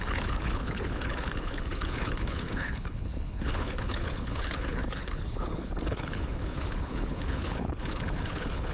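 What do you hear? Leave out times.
Wind buffeting the camera microphone, mixed with tyre roar on dirt and a constant clatter of knocks and rattles from a hardtail mountain bike riding fast down a rough trail.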